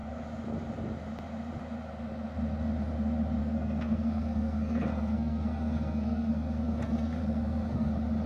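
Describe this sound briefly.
A 2012 Kubota KX121-3 mini excavator's diesel engine runs under hydraulic load while the bucket digs, with scattered clanks and scrapes of steel in rocky dirt.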